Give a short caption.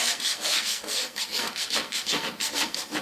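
Hand rubbing and smoothing Rexine vinyl leathercloth down onto a wall panel coated with tinned contact glue, in a quick, uneven run of short brushing strokes.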